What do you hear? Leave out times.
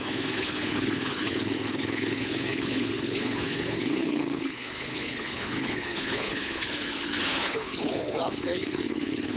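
KTM 1290 Super Adventure R's V-twin engine with a Wings exhaust, ridden at steady low revs.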